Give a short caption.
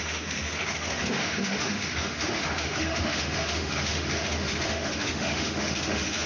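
Soil grinding machine running while it pulverises soil: a steady, dense rattle and clatter over a low machine hum.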